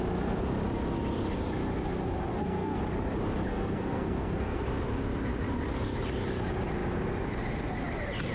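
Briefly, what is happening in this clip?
Go-kart motor running under hard acceleration.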